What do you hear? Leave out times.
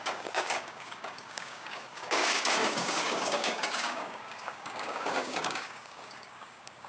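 Scrap metal from a stripped refrigerator clattering and knocking as it is handled and loaded into a pickup truck's bed, in several irregular noisy bursts.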